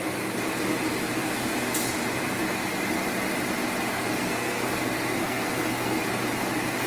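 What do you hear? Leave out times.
Toilet paper production line machinery running.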